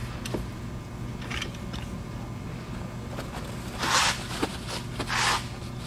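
A few light metallic clicks at the start as the drum is turned and seated in the bare 5HP24 transmission case, then two short rustling swishes, about three and a half and five seconds in, of a cloth shop rag rubbed over the hands.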